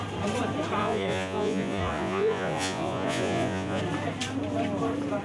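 Crowd of shoppers talking at once, a dense babble of many voices, with frequent short clicks and clatters through it.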